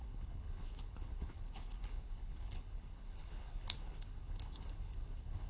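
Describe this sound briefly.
A falcon tearing at raw quail on a leather glove: irregular small wet snaps, clicks and rips of flesh as the beak pulls pieces off.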